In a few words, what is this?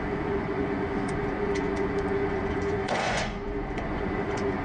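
pistol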